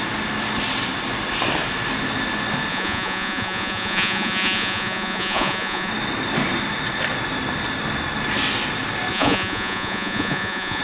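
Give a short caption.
Folder gluer for corrugated cardboard running: a steady machine drone with a held high whine, and irregular sharp clatters as the board blanks move through it.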